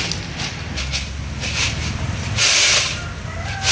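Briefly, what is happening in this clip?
Dry beans winnowed on a round metal tray.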